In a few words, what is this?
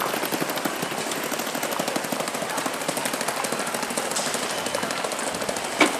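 street ambience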